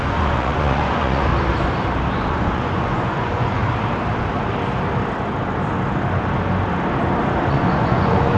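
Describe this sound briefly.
Steady road traffic noise.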